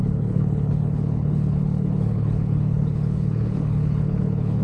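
Steady engine and road drone of a BMW M3 cruising at constant speed, heard from inside the cabin, with an even low hum that holds at one pitch.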